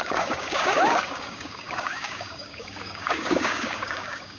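Water splashing and sloshing as people wade and move their hands through a shallow stream, in two louder bouts, one in the first second and another a little past three seconds in.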